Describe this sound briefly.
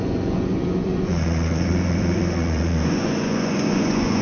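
The engine of an off-road Toyota 4x4 running at steady revs while the truck sits bogged in mud, its note shifting a few times.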